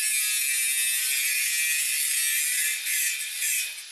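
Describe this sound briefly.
Angle grinder with a cutoff disc cutting through square steel tubing: the motor keeps up a steady high whine.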